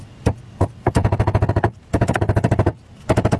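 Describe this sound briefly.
Cleaver blade striking a wooden chopping block as a peeled root vegetable is cut.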